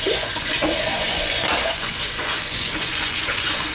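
Water running from a kitchen faucet into a stainless steel sink while a fillet knife is washed with soap under the stream, with one sharp knock about one and a half seconds in.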